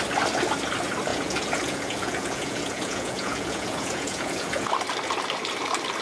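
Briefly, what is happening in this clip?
Spring-fed water running and trickling steadily into a frog-holding tank, with a few light knocks.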